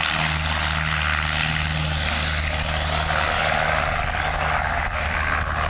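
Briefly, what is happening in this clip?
Single-engine light aircraft's piston engine and propeller running, a steady low drone that comes up to full power for the takeoff run on a grass strip.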